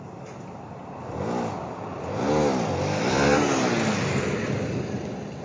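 Motorcycle riding up and past close by, its engine revved in several short rising-and-falling surges, loudest about two and a half to three and a half seconds in, then fading away.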